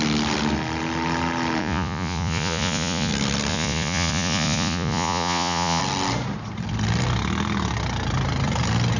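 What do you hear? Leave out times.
Several four-cylinder demolition derby cars running hard, their engines revving up and falling back again and again as they shove against one another, with tyres spinning in the dirt.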